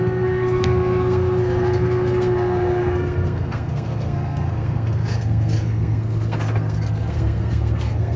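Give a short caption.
A bus's engine and drivetrain run steadily under way, heard from the driver's cab, with a whine that drifts slightly in pitch.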